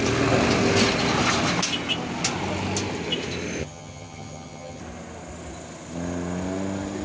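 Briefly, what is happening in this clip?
A light diesel truck's engine labouring loudly up a rough gravel climb as it passes close.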